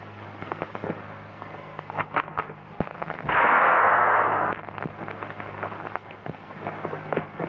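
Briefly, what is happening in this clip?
Sharp knocks and clicks with footsteps on snowy ground.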